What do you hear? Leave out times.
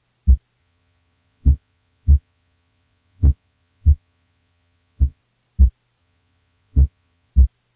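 Cardiac auscultation recording at the heart's apex.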